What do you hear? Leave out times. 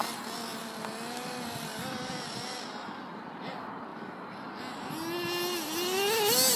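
Nitro engine of a Losi 2.0 RC buggy revving in repeated bursts of throttle.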